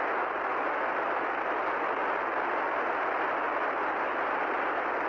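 Steady hiss of radio static on the Apollo 11 air-to-ground voice link, heard while no one is transmitting.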